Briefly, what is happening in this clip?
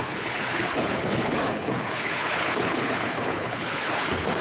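Barrage of aerial firework shells bursting, a dense, near-continuous run of bangs and crackle.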